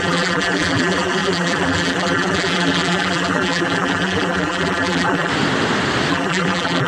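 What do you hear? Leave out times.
Swollen, muddy river in flood rushing through and past the collapsed Munda Headworks: a loud, steady roar of turbulent water.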